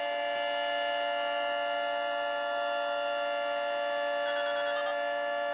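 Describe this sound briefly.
Federal Signal 3T22 three-tone storm warning siren sounding its steady alert signal at full speed for a monthly siren test: a loud, held chord of several pitches that does not rise or fall.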